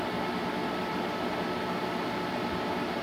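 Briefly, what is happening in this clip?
A computer's cooling fans running steadily: an even hiss with a faint constant whine, while Norton Ghost loads.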